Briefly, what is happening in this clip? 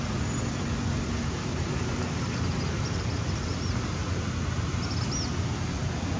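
Steady low rumbling outdoor noise.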